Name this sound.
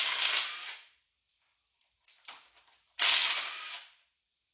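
power drill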